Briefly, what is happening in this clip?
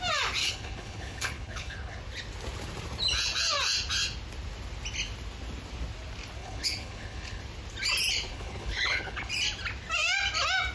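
Rainbow lorikeets and little corellas screeching and chattering.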